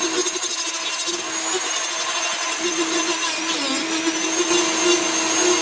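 Dremel 3000 rotary tool running at high speed, its small bit grinding tupelo wood in a steady whine. About four seconds in, the pitch dips briefly as the bit bogs under load, then picks up again.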